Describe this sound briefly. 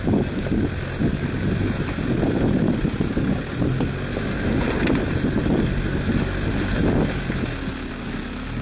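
Mitsubishi Pajero 4x4's engine working steadily under load as it climbs a rocky off-road track and passes close by, with knocks from the tyres on stones.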